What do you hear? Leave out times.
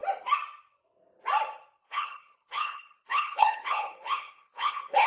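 Small dogs, a Yorkshire Terrier and a Lhasa Apso, barking repeatedly in quick clusters of short, sharp barks.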